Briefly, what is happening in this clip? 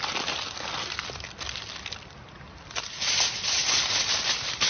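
Aluminium foil crinkling and rustling as it is folded and pressed into a packet.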